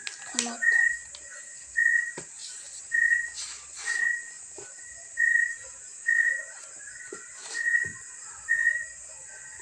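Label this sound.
whistle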